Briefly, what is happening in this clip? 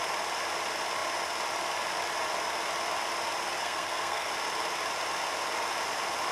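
Film projector running steadily.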